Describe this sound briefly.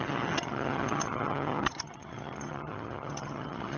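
Wind and road noise rushing over a handlebar-mounted camera on a moving bicycle, with a few sharp clicks and rattles from the bike.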